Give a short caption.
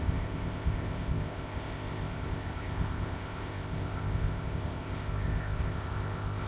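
Diesel-electric locomotive of a freight train running steadily with a low engine drone, growing slowly louder.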